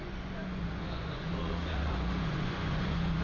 Ln., Guangming St., Yuanlin City - Walking in a small alley
Walking in a small alley